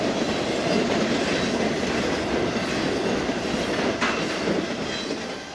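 Wheels of an intermodal freight train's trailer-carrying flatcars rolling and clattering over the rails through a grade crossing, with one sharp clank near four and a half seconds in. The sound fades quickly as the last car passes, about five and a half seconds in.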